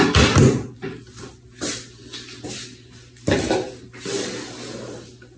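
Hair straightener (flat iron) set down on a granite countertop: two loud clacks about half a second in. Lighter knocks and rustling follow as things are handled on the counter and a paddle brush is drawn through long hair.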